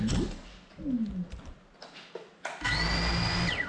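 A GEPRC Cinelog 35 cinewhoop crashing, with sharp knocks near the start, then its brushless motors and propellers whirring briefly with a high whine about three seconds in, for about a second, before spinning down with a falling pitch.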